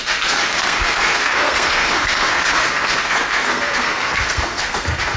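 Audience applauding, many hands clapping together, dying down near the end.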